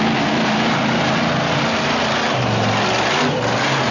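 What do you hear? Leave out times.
Monster truck's large engine running and being revved, its pitch rising and falling.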